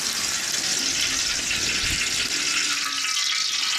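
Cooking oil heating in a large steel cauldron, with a steady hiss of early sizzling that grows a little louder about halfway through.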